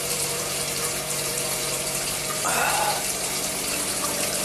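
Steady trickle of running water with a low steady hum under it, and one brief sharp clack a little over halfway through.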